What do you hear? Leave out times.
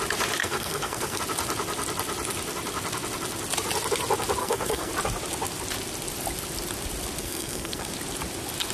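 A dog panting steadily over a low, even hiss, with a few light clicks.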